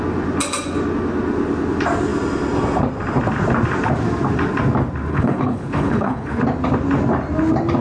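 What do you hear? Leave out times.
Meitetsu 6000 series electric train running, heard inside the car.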